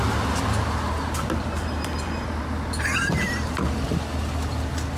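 Pickup truck door being opened: a few sharp clicks from the handle and latch, the loudest about four seconds in, over a steady low hum.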